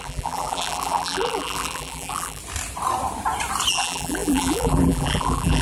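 A flock of egrets calling as they flutter and land all around. The calls are short and scattered, and a low rumble builds near the end.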